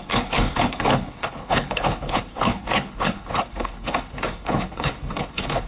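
A steel nut being spun on by hand along the threaded rod of a lawn spreader's rate-control linkage, giving a run of light metallic clicks and ticks, several a second.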